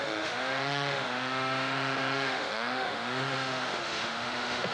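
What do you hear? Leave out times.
About five quick hammer taps as a label is nailed to a tree trunk.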